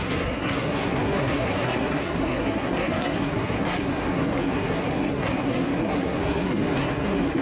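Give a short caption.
New York City subway train running at speed, heard from inside the car: a steady, loud rumble and rattle with wheels clicking over rail joints.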